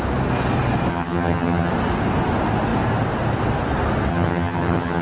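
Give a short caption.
Steady traffic noise from cars on a busy city street.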